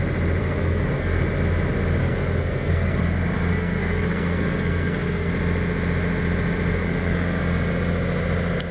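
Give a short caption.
Passenger ferry's diesel engine running steadily, heard from inside the passenger cabin.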